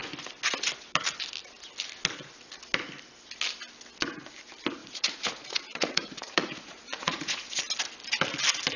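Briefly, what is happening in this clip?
Basketball dribbled on a concrete driveway: a long, uneven run of sharp bounces.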